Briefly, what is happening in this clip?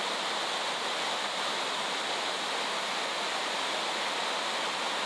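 Water pouring in a sheet over a weir and churning into white water below: a steady, even rush with no change throughout.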